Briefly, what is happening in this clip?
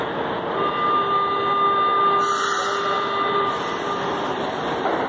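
São Paulo Metro train standing at an underground platform, its equipment running with a steady noise.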